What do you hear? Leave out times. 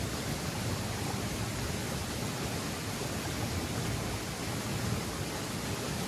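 Steady rushing of the Summerhill Force waterfall: an even, unbroken wash of falling water.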